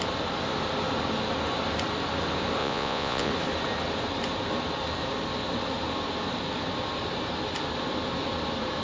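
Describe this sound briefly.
Running noise inside the cab of a VL80 electric freight locomotive under way: a steady rumble with a constant whine, and scattered sharp clicks.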